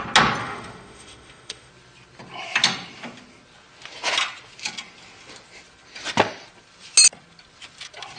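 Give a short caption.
A wrench working the steering-knuckle clamp bolt on a 1948 Chevrolet's front suspension.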